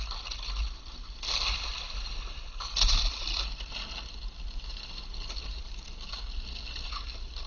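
Kayak paddle and hull pushing through thin sheets of lake ice, about 3 to 4 mm thick, giving a steady scraping noise with two louder bursts about one and a half and two and a half seconds in.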